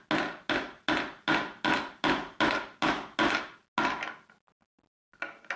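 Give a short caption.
Hammer tapping a small finish nail into a drilled hole in a wooden table leg.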